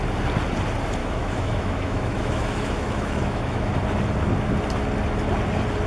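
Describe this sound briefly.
Wind rushing on the microphone over harbour water washing against the breakwater, with a faint steady engine hum from the container ship and her tug underneath.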